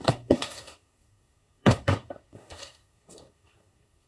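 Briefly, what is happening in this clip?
Wooden spoon scraping and knocking against a plastic tub while scooping cooked rice, in two quick bursts of scrapes and taps.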